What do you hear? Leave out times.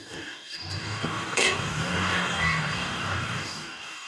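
Wooden rolling pin rolling paratha dough out on a flour-dusted wooden board: a low rumbling rub as it goes back and forth, with a few sharp knocks of the pin against the board.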